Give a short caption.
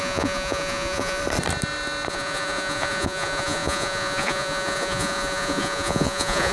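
Steady electrical hum with a thin high whine.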